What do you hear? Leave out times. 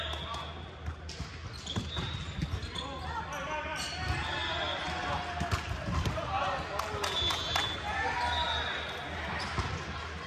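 Echoing indoor sports-hall sound during volleyball play.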